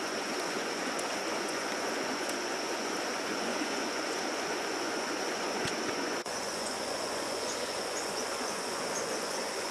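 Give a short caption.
River water rushing steadily over a rocky, shallow bed.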